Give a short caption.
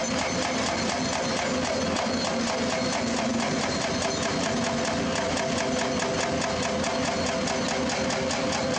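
Hydraulic breaker hammer on a Doosan DX300LCA excavator pounding rock in a rapid, even hammering, over the steady drone of the excavator's diesel engine working under load.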